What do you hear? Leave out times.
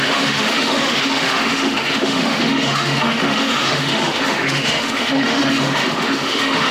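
Soapy water sloshing and splashing in a plastic basin as clothes are scrubbed, rubbed and lifted by hand, in irregular splashes that go on without a break.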